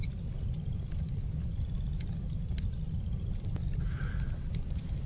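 Logs burning in a wood fire: scattered crackles and pops over a steady low rumble.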